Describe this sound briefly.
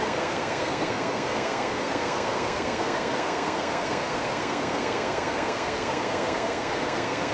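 River rapids rushing: a steady, even rush of white water over rocks.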